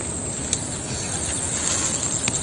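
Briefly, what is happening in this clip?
Steady high-pitched insect chirring.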